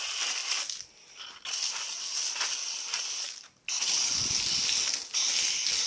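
Garden-hose foam gun spraying a jet of water onto a foam-covered pickup truck: a steady hiss that cuts off briefly twice, about a second in and just before four seconds in.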